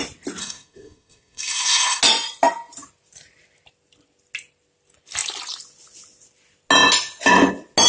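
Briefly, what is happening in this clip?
Water splashing and pouring into a clay pot of fish curry and coconut paste, with metal clinks and scrapes from a steel mixer jar. The sounds come in short separate bursts, the loudest cluster.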